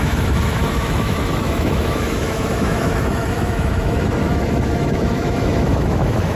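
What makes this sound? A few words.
drone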